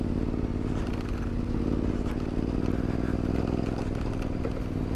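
Motorcycle engine running steadily while the bike is ridden, with an even low drone.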